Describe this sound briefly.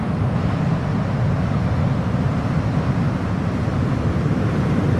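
Ocean surf breaking and washing up the beach.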